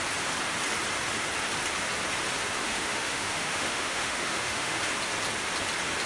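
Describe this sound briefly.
Steady rain falling, an even hiss with faint scattered drop ticks and no thunder.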